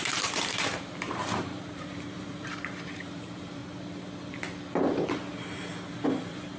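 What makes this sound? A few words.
plastic wrapping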